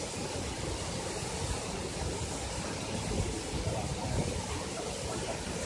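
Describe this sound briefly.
Wide curtain waterfall pouring steadily into a pool: a constant rushing hiss of falling water, with an uneven low rumble underneath.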